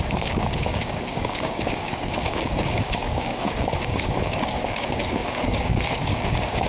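Two horses walking on an asphalt path, their hooves clip-clopping in an irregular stream of sharp strikes.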